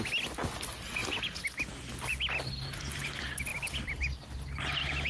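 Wild ducklings peeping: short, high, faint chirps coming in little clusters, one after another.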